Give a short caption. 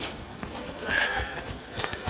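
Footsteps and shuffling of several people moving across a hard floor.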